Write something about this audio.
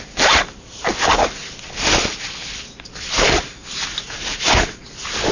fabric rustling and sliding
me sliding a pair of lock-jaw pliers on some jeans in an attempt to try and get that zipper-like unholstering sound.
rustling, foley, fabric, movement, clothes, jeans, sliding